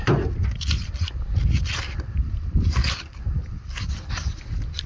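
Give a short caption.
Knife cutting through a deer's neck ligaments and spinal cord to free the head from the spine: irregular crackles, scrapes and sharp clicks over a low rumble.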